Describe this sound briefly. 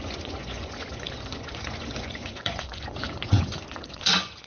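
Pot of tomato sauce bubbling on the fire as water is poured in from an aluminium kettle and stirred with a wooden spoon, with small scrapes and clicks.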